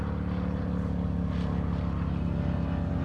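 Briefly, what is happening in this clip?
An engine running at a steady pitch, growing gradually louder as it draws nearer.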